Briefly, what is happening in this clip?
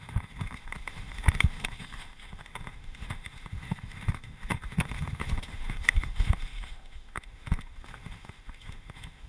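Cube LTD Pro mountain bike ridden fast down a gravel and dirt trail: steady tyre rumble with wind on the camera microphone, and frequent sharp rattles and knocks from the bike over stones and bumps.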